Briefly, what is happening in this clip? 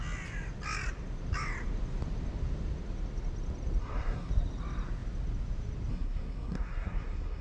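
A crow cawing.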